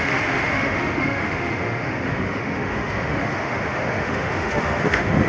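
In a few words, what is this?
wind noise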